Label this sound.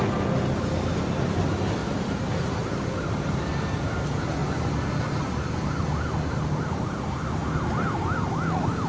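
siren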